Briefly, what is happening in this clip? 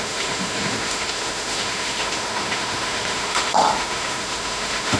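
Catfish and eggplant sizzling in a steel wok.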